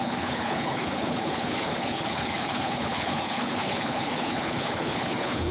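TEPO-AUTO TP-1201-1 tunnel car wash machine running: rotating brushes and water jets spraying a car, a steady rushing noise. Near the end a low motor hum comes in and the sound gets louder.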